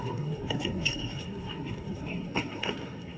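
Tennis rally on a hard court: sharp pops of the ball struck by racquets and bouncing, about five in a few seconds, over a steady background noise.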